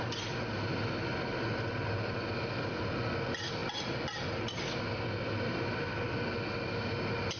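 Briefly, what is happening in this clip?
Metal spatula clanking and scraping against a steel wok as vegetables are stir-fried over a high gas flame, with a steady loud hiss of sizzling underneath.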